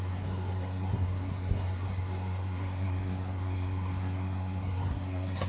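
Steady low hum of an idling engine, with one short scrape of a hand scraper on the van's hood strip about five and a half seconds in.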